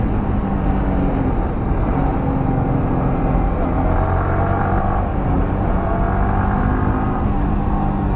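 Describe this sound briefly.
Sport motorcycle's engine running at cruising speed under the rider.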